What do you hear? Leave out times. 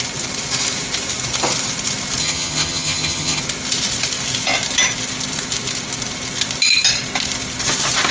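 Fried rice sizzling in sesame oil in a non-stick frying pan on an induction hob, stirred and scraped with a ladle.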